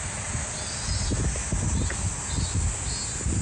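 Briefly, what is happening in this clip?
Outdoor ambience.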